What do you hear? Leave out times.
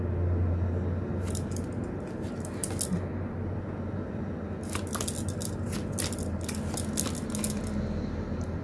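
Tarot cards slid and flicked against one another by hand as they are moved through the fan one by one.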